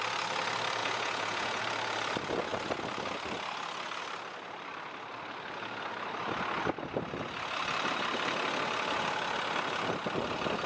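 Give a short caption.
2005 International 4400 truck's diesel engine idling.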